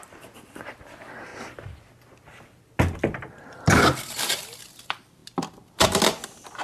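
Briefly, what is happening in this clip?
A heavy lithium battery lowered by its handles into a chest freezer, knocking against it several times.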